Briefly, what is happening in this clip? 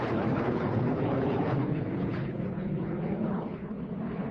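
US Navy F-35C Lightning II jet flying past in a banking turn, its turbofan engine loud throughout.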